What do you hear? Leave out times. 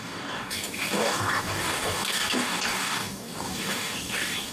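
Washing up at a stainless steel kitchen sink: dishes and utensils clinking and knocking against each other and the sink, with water splashing at times.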